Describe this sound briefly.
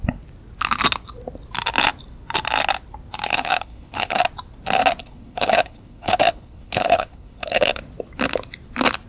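Close-miked chewing of a mouthful of tobiko (flying fish roe).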